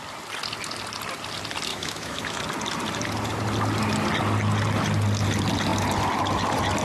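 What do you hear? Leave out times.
Domestic ducks and geese dabbling in shallow puddles, their bills splashing and clicking in the water.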